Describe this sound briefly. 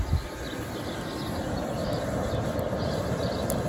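Hairdryer-blown charcoal foundry furnace running.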